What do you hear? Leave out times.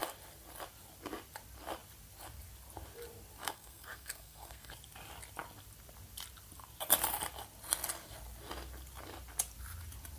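Close-miked mouth sounds of eating: crisp fried macaroni snack being bitten and chewed, with many irregular sharp crunches that come in clusters.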